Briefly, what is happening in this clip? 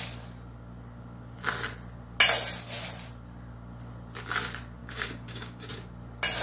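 Silver shot being scooped with a metal spoon from a stainless steel bowl and tipped into a shot basket.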